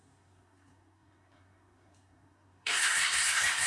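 The electric starter of a Honda CX650E's V-twin cranks the engine on a cold first start with the choke on, after a pause with only a faint steady hum. The cranking resumes suddenly about three seconds in with an even, rapid chugging, and the engine does not catch.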